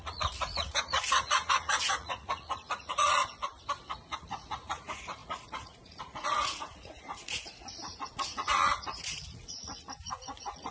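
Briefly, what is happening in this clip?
Chicken clucking.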